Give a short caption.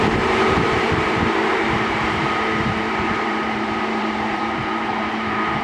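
A Seibu Railway electric commuter train runs through the station at speed.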